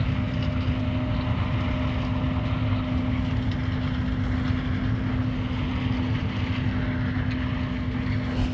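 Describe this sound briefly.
A vehicle running steadily: a continuous low rumble with a steady hum, holding the same level throughout.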